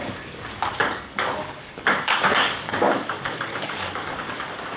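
Table tennis ball struck by bats and bouncing on the table: a run of sharp clicks over the first three seconds, the last few ringing with a high ping.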